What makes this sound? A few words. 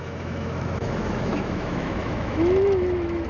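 tractor engine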